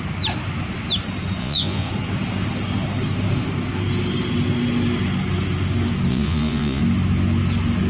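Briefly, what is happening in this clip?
A baby chick peeping.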